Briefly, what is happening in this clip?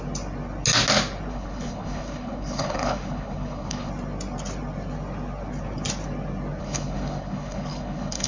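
Paper sleeve pattern being handled and creased flat.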